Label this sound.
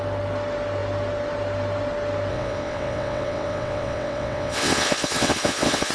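MIG welder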